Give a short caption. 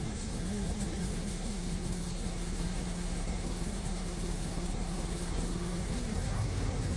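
Wheel Horse 267HE ride-on mower's engine running steadily through its new exhaust system.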